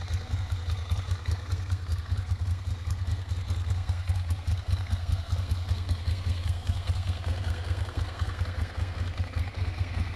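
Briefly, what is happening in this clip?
Ducati Monster 696's air-cooled L-twin engine running steadily at idle, loud and close.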